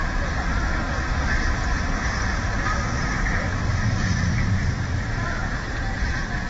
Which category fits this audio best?
Soundscapes > Nature